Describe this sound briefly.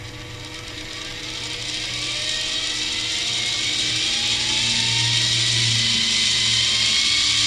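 Small DC drawer motor from a CD-ROM drive, under Arduino PWM control, whirring and speeding up as its speed pot is turned up.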